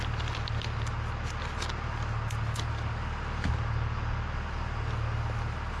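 Crinkling and clicking of a small plastic zip bag and tackle being handled, in quick bursts in the first three seconds and a single knock near the middle. Under it runs a steady low hum.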